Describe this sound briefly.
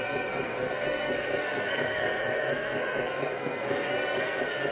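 Scale RC hydraulic excavator (a 330-class model) running its hydraulic pump with a steady whine whose pitch dips and recovers a few times as the boom and bucket are worked under load.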